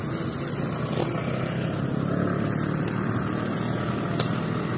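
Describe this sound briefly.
A steady low hum, like an engine running nearby, with no bang.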